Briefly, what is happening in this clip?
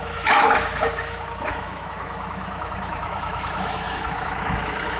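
Engine of a crash barrier (guardrail) installation machine running steadily.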